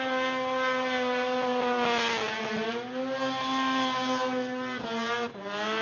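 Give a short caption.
Car engine revving hard through a burnout, its pitch climbing and dropping again and again as the throttle is worked, with the hiss of spinning tyres underneath.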